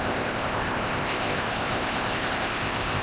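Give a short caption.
Ocean surf washing onto a sandy beach: a steady, even rush of breaking waves and foam, with no single wave standing out.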